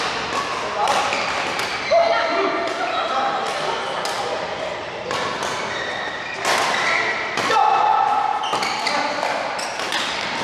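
Badminton rally: sharp racket strikes on the shuttlecock about once a second, echoing in a large sports hall.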